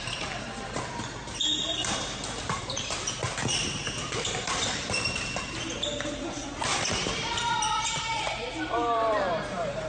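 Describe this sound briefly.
Badminton rally in a large hall: sharp racket strikes on the shuttlecock at irregular intervals, echoing, over steady background chatter from players on nearby courts.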